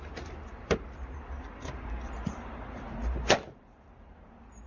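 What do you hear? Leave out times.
Scattered sharp plastic clicks and knocks as the front bumper of a 2014 Vauxhall Astra J and its clips are worked loose from the headlight and wing, over a low steady rumble on the microphone.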